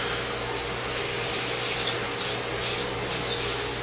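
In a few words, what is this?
dental equipment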